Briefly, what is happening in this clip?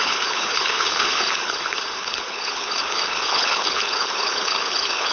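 Engine idling at about 1,000 rpm, heard from inside the cab, with a steady, rapid mechanical ticking and rattling over a hiss.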